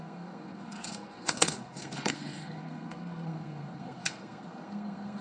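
Desk handling noise: a few sharp, light clicks and taps as a pen and a spiral planner are handled, the loudest about one and a half seconds in, over a faint low hum.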